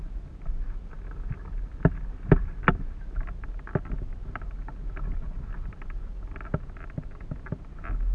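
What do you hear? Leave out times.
Hang glider launch heard from a wing-mounted camera.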